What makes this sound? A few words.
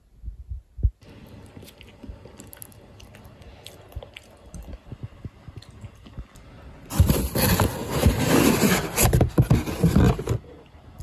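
cardboard box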